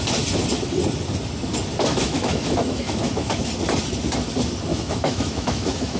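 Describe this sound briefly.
Passenger train running over the track, heard from the moving coach: a steady rumble of wheels on rails with frequent irregular clacks.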